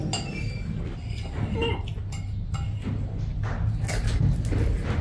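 Eating sounds of pani puri: small mouth and chewing noises with light clicks at the table. There is a short high chirp near the start and a sharp knock about three quarters in.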